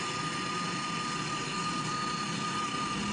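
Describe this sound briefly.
MAP-gas hand torch burning with a steady hiss and a steady high whistle while it heats a copper pipe joint on a refrigerator compressor for brazing.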